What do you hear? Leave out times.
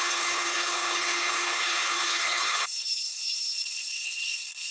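Bosch wood router running faintly, a steady motor hum with one fixed tone, cutting an edge profile on an oak board.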